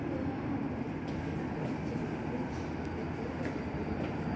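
Incheon Subway Line 2 driverless train moving along a station platform: a steady low rumble with a few faint clicks.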